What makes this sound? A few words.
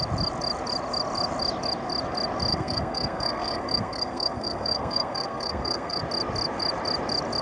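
cricket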